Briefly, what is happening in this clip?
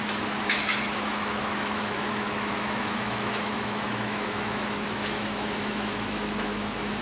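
A steady machine hum with a constant pitch, with a few light clicks and knocks.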